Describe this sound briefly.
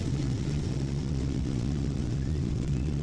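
Boeing 777-200 jet engines and takeoff roll heard from inside the cabin.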